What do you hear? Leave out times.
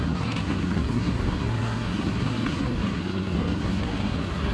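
Yerf-Dog 3203 go-kart's small gas engine running steadily as the kart drives through snow.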